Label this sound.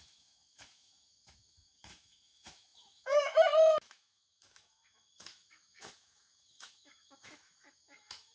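rooster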